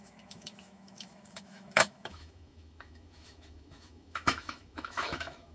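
Needle-nose pliers clicking and scraping on a threaded plastic slip-ring retainer as it is turned out of a pool cleaner's swivel unit. Small scattered clicks, one sharp click about two seconds in, and a cluster of clicks and rubbing near the end as the black plastic piece comes out of its housing.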